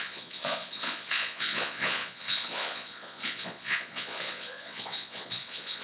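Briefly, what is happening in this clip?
A Yorkshire terrier frantically rubbing and pushing its face along the floor and doormat.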